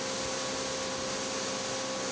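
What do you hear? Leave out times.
Tow boat's engine running steadily at towing speed under the rush of wind and water, an even noise with a constant hum on top.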